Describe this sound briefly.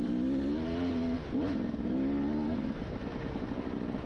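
Motorcycle engine running while riding.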